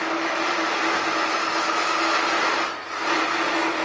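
Belt-driven, electric-motor marble-working machine running in a stone workshop, giving a steady whine over a noisy hum that dips briefly about three seconds in.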